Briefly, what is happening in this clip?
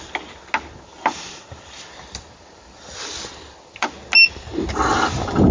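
Scattered clicks, knocks and rustling as someone moves about and handles things inside a Toyota Hiace camper van.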